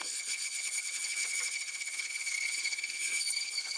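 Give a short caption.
A corded handheld power carving tool runs with a steady high-pitched whine as it cuts into foam, with a vacuum cleaner running beside it to catch the dust.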